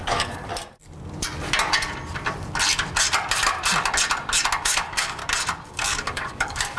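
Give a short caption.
Rapid, irregular clicking from a hand tool as the nuts on an exhaust band clamp are tightened.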